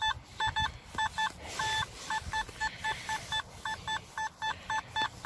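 Nokta Makro Simplex metal detector giving a quick run of short target beeps, mostly in pairs, with one longer tone about one and a half seconds in, as the search coil is swept over the ground. The responses are erratic, which fits the 'weird numbers' the detector is showing on this farm ground.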